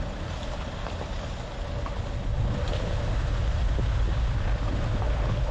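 A car driving: a steady low rumble of engine and road noise with wind on the microphone, getting louder about two and a half seconds in.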